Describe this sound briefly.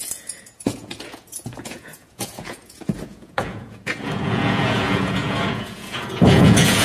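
A jailer's keys jangling, with scattered clicks and knocks.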